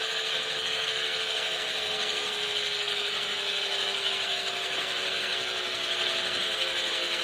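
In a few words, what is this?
sawmill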